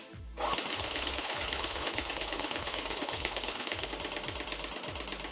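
Cybergun FN Herstal P90 airsoft electric gun firing one long full-auto burst, a fast even rattle of shots. It starts about half a second in and keeps going.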